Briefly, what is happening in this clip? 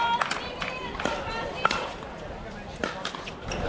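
Pickleball play: paddles striking the hard plastic ball in sharp pops, with ball bounces on the court, over the chatter of players and spectators.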